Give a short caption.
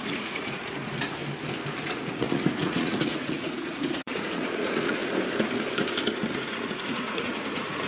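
Two Hornby OO-gauge A4 model steam locomotives running on model railway track: a steady motor whirr with rapid small clicks of the wheels over rail joints and points.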